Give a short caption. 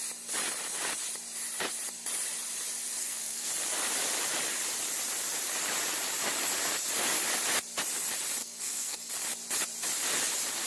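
Budget plasma cutter cutting through a steel car-frame bracket.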